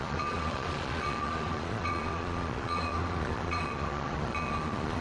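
Railroad grade-crossing warning bell ringing at an even pace, a little more than one stroke a second, as a train approaches. Under it is a low steady rumble.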